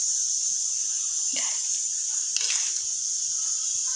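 A steady background hiss with two faint light taps about a second apart, from rice flour being spooned into a steel bowl of cut okra.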